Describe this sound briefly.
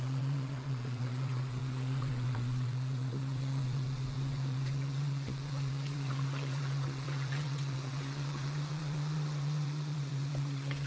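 A kayak moving over open water, with water lapping at the hull, under a steady low hum that shifts pitch slightly a couple of times.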